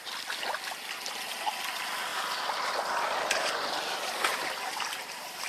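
Muddy shallow water splashing and trickling as it is scooped and poured with a plastic bucket, swelling to its loudest about halfway through, with scattered small splats.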